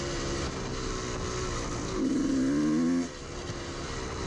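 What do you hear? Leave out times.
Dirt bike engine being ridden hard, its pitch rising and falling again and again as the throttle is opened and closed.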